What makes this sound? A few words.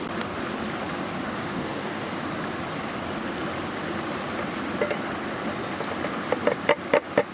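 stream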